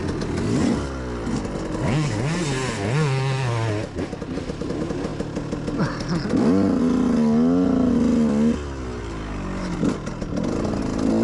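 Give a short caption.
Dirt bike engine being ridden hard, its pitch climbing and dropping again and again as the throttle is worked and gears change.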